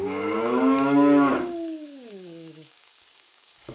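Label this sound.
human voice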